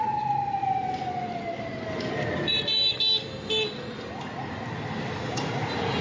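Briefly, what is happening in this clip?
Street traffic.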